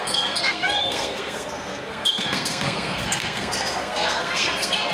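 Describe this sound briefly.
Basketball game sounds in a school gymnasium: a crowd talking and calling out.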